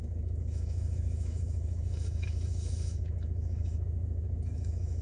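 Car engine idling, a steady low rumble heard from inside the cabin, with faint eating noises of fork and chewing for a couple of seconds about half a second in.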